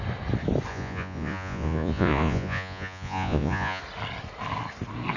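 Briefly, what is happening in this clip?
Two husky-type dogs, an adult and a puppy, playing tug-of-war with a rope: short, irregular dog vocal sounds.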